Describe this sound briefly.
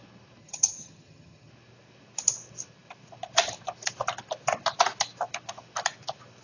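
Typing on a computer keyboard.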